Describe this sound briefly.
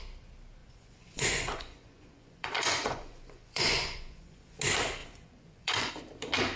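Socket wrench working the rear axle nut of a motorcycle in short strokes.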